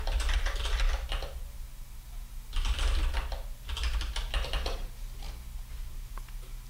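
Typing on a computer keyboard: three quick runs of keystrokes, the last ending about five seconds in, after which only a few faint clicks remain.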